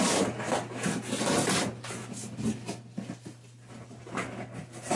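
Cardboard of a bicycle shipping box being ripped open by hand: loud tearing rips near the start and again about one and a half seconds in, quieter scuffing and rustling after, and one more rip near the end.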